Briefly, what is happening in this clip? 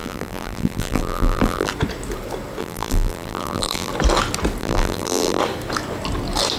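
Two people chewing and crunching mouthfuls of rice with fried chicken, tempeh and tofu, eaten by hand, with many irregular crisp crackles and wet chewing clicks.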